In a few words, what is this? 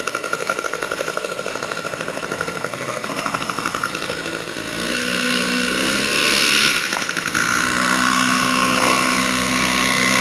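dirt bike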